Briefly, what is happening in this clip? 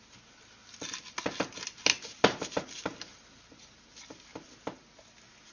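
Metal clinks, scrapes and crunches of a large wrench working a hot-air gun's heating element out of its stainless-steel barrel and breaking up its foil wrapping.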